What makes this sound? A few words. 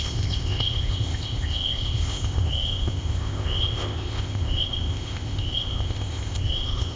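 animal call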